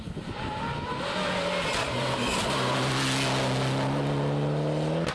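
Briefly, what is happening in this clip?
Rally car engines at full throttle. The first car runs at high revs, its note stepping at quick gear changes.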